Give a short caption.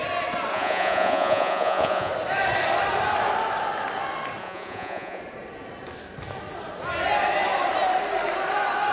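Coaches and spectators shouting over the dull thuds of kicks and punches landing in a full-contact karate bout.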